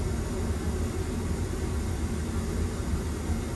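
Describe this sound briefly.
Pink noise test signal played through the PA system for tuning the room's EQ: a steady, even hiss, heaviest in the bass.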